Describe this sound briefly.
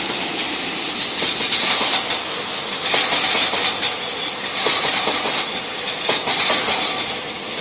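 Freight train of Chiki flatcars loaded with long rails rolling past.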